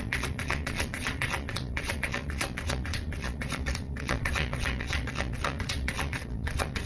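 Tarot cards being shuffled by hand: a continuous run of quick papery card flicks and taps, several a second.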